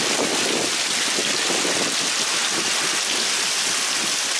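Heavy hurricane rain falling hard, with wind rushing through the treetops, making a steady, unbroken hiss.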